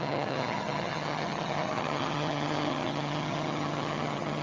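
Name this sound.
truck engine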